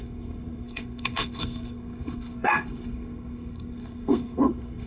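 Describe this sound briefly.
Light plastic clicks and crackles as a tiny clear plastic clamshell of miniature strawberry slices is pried open.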